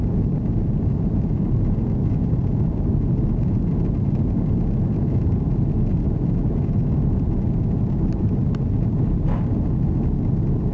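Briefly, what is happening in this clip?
Airbus A330-200 jet engines at take-off power, heard inside the cabin during the take-off run: a loud, steady rush.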